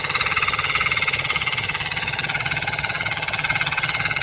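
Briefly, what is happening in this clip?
Diesel engines of 6 hp power weeders running steadily under load as their rotary tines till the soil, the engine note wavering slightly as they work.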